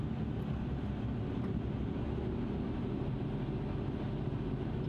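Mercedes Actros truck's diesel engine running steadily while driving, with road noise, heard from inside the cab.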